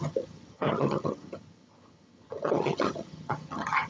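Knives and their packaging being handled on a table: scattered short knocks, clicks and rustles, one clatter about a second in and a denser run of them from about two and a half to four seconds in.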